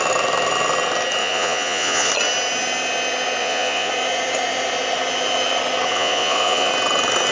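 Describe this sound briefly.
Electric hand mixer running steadily with a high motor whine, its beaters whisking eggs and sugar in a glass bowl.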